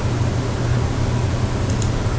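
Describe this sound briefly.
Computer mouse button clicks.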